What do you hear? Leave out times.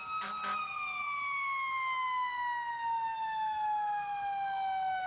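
Several fire truck sirens wailing at once, their pitches sliding up and down and crossing each other.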